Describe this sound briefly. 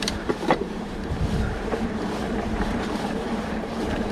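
Trek Stache hardtail mountain bike riding a dirt singletrack: its plus-size tyres rumble on the trail and wind buffets the microphone.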